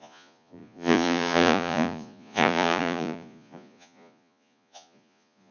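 A metal drawer pulled open by hand: two long scrapes of about a second each, with clicks and rattles from the pans and odds and ends inside.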